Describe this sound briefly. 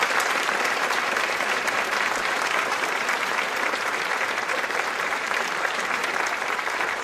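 Audience applauding steadily, easing off slightly.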